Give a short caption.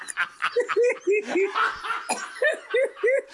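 Several people laughing hard at a joke's punchline, voices overlapping.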